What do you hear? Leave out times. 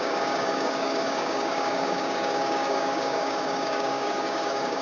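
Semi-automatic wood drilling machine running with a steady motor hum, its bit boring into a timber door-frame member.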